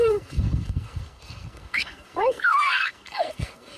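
A young child's wordless, high-pitched squeals and yelps in play: a short cry near the start, then a cluster of quick rising cries about two to three and a half seconds in.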